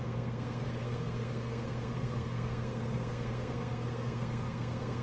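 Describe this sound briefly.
Steady low electrical hum with a faint hiss behind it, unchanging throughout.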